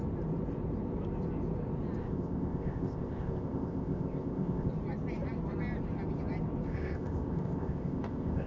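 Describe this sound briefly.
Steady cabin noise of an Airbus A320-251N in flight: the even drone of its CFM LEAP-1A turbofans and airflow past the fuselage, with a low steady hum.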